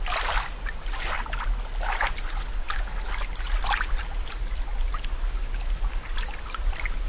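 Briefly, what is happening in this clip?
Bubbling water, with many small irregular pops and splashes over a steady low rumble.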